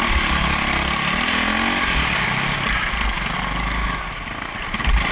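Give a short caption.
KTM enduro motorcycle engine revving up and down as the bike is ridden over rough single track, heard from a helmet-mounted camera. Sharp knocks and clatter from trail bumps cut in now and then.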